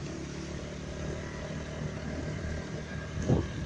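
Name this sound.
motorbike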